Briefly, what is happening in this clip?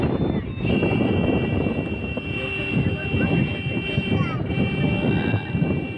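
A car driving along a road, its road and wind noise coming in through the open window.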